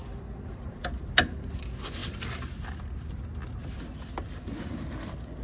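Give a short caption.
Scattered faint clicks and knocks of a hand wrench on the brake caliper bracket bolts and hub, with a few short grunts of effort as the tight bolts are strained at by hand without breaking loose.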